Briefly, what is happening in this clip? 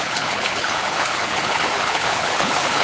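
A shoal of pangasius catfish thrashing and splashing at the pond surface as they take feed, a dense continuous splashing.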